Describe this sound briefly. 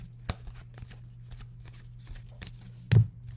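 Trading-card packs being torn open and their foil wrappers crinkled as the cards are pulled out and handled, with scattered sharp taps of cards and packs on the table.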